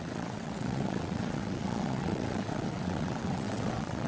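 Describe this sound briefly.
Cats purring softly and steadily, close to the microphone, while a litter of kittens nurses from their mother.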